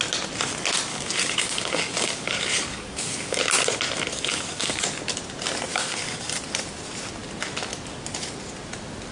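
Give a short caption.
Paper crinkling and rustling as hands fold and pinch a partly folded origami dolphin, in irregular bursts of crackles with short pauses between.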